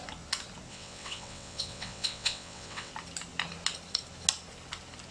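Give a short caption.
A metal fork stirring wet tempura batter of cornstarch and icy water in a bowl, with irregular clicks and clinks of the fork against the bowl.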